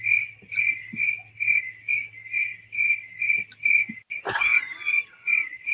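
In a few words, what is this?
cricket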